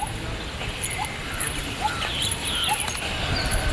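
Outdoor field ambience with a low rumble and an animal giving short rising calls about once a second.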